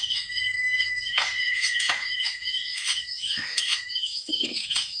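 Crickets chirping in rapid, steady pulses with a thin high whine, and a few soft snaps as leaves are torn off their stems by hand.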